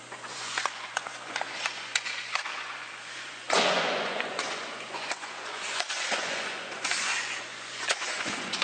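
Hockey goalie's skate blades scraping and carving the ice as he gets up and pushes across the crease, with a sharp scrape about three and a half seconds in and more scraping later. Scattered light clicks and taps of stick and pucks on the ice.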